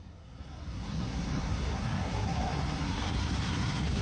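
Road traffic noise, a steady low rumble with hiss, fading in from near silence about a second in and growing gradually louder.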